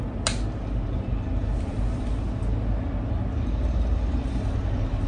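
Steady low background rumble, with a single sharp click about half a second in.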